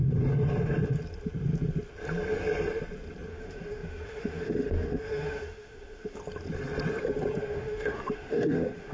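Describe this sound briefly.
Muffled underwater sound picked up by a GoPro in its waterproof housing while snorkeling: irregular water swells and thumps over a faint steady hum.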